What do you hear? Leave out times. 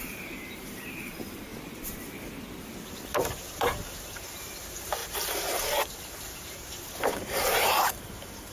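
A large kitchen knife cutting raw fat on a wooden cutting board: sharp taps of the blade on the board, with softer swishing slicing strokes in between.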